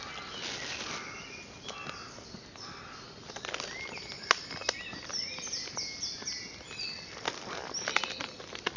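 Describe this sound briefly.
Birds singing, with repeated high trilled phrases over steady outdoor ambience, while plastic food bags are crinkled and rustled in several short bursts.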